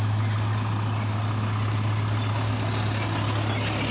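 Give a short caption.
Isuzu Elf dump truck's diesel engine running steadily while its tipper bed is raised to dump soil.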